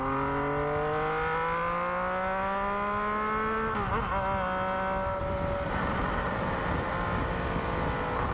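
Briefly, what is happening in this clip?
Yamaha Tracer 900 GT's three-cylinder engine heard from the saddle, accelerating hard through the gears.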